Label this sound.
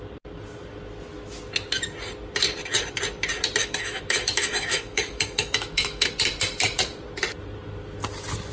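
spoon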